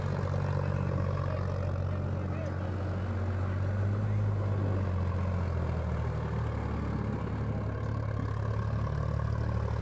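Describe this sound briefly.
Sonalika 745 III Sikander tractor's three-cylinder diesel engine running steadily under load while driving an SL 200 rotavator that tills dry soil.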